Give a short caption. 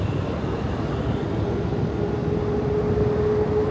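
Motorbike riding through city traffic: a steady rush of wind, engine and road noise.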